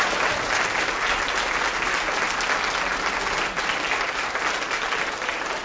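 Audience applauding steadily, a dense patter of many hands clapping that tapers slightly near the end.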